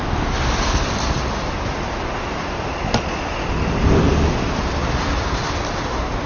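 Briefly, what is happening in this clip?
Continuous road traffic noise from vehicles on the bridge roadway beside the walkway.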